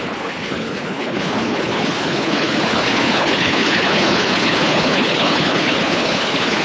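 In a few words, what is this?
ocean surf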